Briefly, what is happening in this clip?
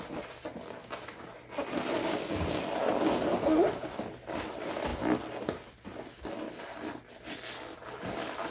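A seat cover being stretched and worked by hand over a truck seat's foam and frame: irregular rustling, scuffing and rubbing of the cover material.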